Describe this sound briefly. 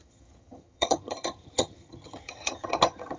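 Irregular metallic clicks and clinks of tools being handled as a countersink's shank is tried in a milling machine collet.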